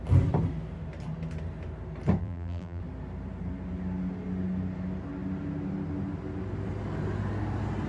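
An interior door being shut: a knock as it meets the frame about half a second in, then a sharp click a couple of seconds later. A low, steady hum follows.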